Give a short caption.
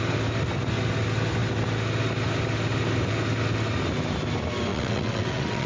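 New Holland 3630 tractor's three-cylinder diesel engine running at full road speed, under an even hiss of wind and road noise.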